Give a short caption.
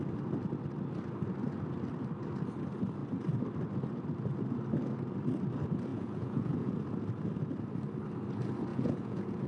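2015 Honda PCX150 scooter's single-cylinder four-stroke engine running steadily at cruising speed, with a low, even drone mixed with wind and road noise.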